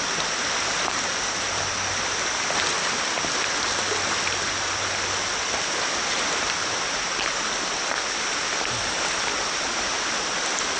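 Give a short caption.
High, fast-flowing creek water rushing steadily around an inflatable kayak, heard at water level, with scattered small sharp ticks and splashes.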